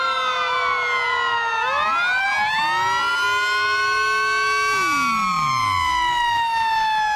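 Several fire engine sirens wailing at once, their tones sliding slowly up and down and overlapping. Near the middle, one low tone drops steeply and dies away.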